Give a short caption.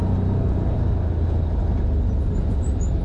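Side-by-side UTV's engine running steadily under way on a dirt track, a low, even drone, heard from the driver's seat.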